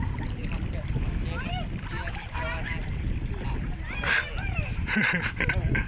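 Children shouting and calling out while playing in shallow sea water, over a steady low rumble, with a couple of louder bursts near the end.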